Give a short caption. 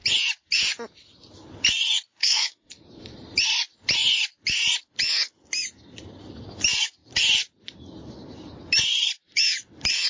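Rodent distress call from the FoxPro 'Vermin Pest Control' predator caller sound: a rat squealing in distress, with short high squeaks coming in quick runs and brief pauses between them, and a lower raspy scraping now and then. It is a squeak call used to draw in foxes.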